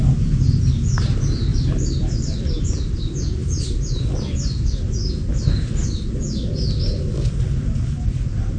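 A bird calling in a fast run of short, falling high notes, about four a second, starting about half a second in and stopping a couple of seconds before the end. A steady low rumble sits underneath.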